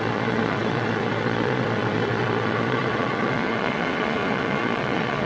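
Galaxy CB radio receiving on an open channel: a steady hiss of static and hash with faint, steady whining tones running through it.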